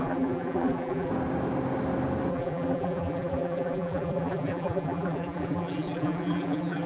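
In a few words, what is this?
car engine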